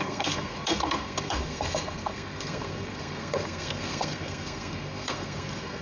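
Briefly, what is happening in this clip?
Metal tools clinking and clicking as a threading die in its holder is handled and fitted around a workpiece at a metal lathe.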